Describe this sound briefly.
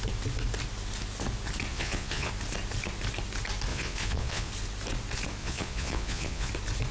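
A deck of oracle cards being shuffled by hand: a steady run of quick soft card clicks and slides, ending in one louder sharp snap.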